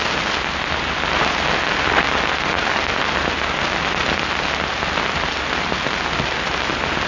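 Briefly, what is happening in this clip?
Hiss and crackle of an old optical film soundtrack, with scattered faint clicks and a low steady hum; no live sound of the work on the runway.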